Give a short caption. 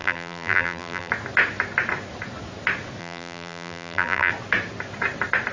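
A series of light, irregular clicks and taps, some single and some in quick runs.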